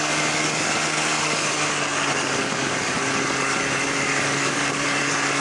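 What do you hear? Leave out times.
Snowmobile engine running steadily under way, heard up close.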